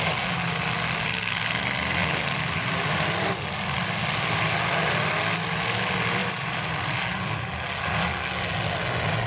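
Several demolition derby car engines running and revving at once, a continuous din with pitches that rise and fall as the cars drive and push against each other on dirt.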